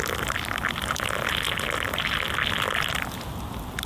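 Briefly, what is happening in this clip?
Coffee poured from a black pot into a wooden kuksa cup, splashing steadily.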